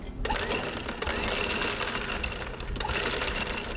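Anchor chain rattling over the bow windlass's gypsy as it is let out, a fast metallic clatter that starts abruptly about half a second in.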